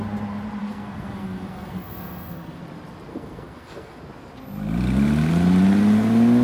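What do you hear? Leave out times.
Supercar engines revving and accelerating hard through the gears.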